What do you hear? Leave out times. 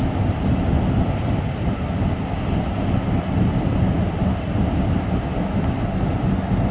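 Road and engine noise inside a moving car: a steady rush of tyre and wind noise.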